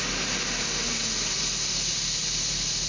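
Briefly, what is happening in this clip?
Diesel engines of Bell articulated dump trucks running at raised revs while tipping iron ore.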